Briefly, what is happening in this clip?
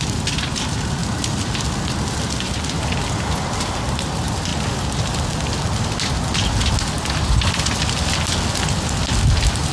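Large brush pile of broken tree limbs burning: the fire crackles and pops sharply over a steady low rumble.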